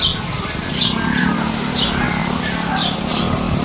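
A bird chirping over and over, short high calls about twice a second. A low steady hum sits underneath from about half a second in, and the sound drops out briefly at the very start.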